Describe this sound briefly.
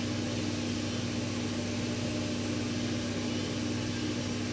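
Steady machine drone: a constant hum under an even hiss, unchanged throughout.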